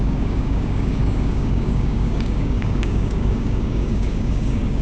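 Ferry's engines running with a steady low drone, heard on the enclosed vehicle deck, with a few faint clicks about halfway through.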